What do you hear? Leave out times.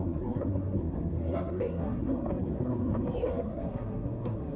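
Engine drone and road noise inside a moving double-decker bus, with passengers' voices talking indistinctly throughout, the whole soundtrack pitched down.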